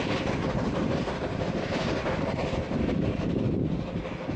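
South African Railways Class GMAM 4-8-2+2-8-4 Garratt articulated steam locomotive working hard with a train of tank wagons: a steady run of rapid exhaust beats over the rumble of the running gear, swelling a little about three seconds in.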